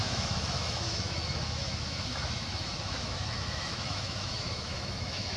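Steady low rumble with a hiss over it, slowly fading, like an engine running in the background.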